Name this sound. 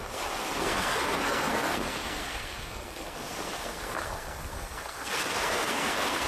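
sea waves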